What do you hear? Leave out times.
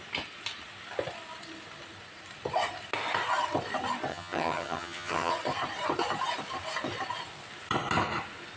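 Tomato masala gravy sizzling steadily in a metal kadai.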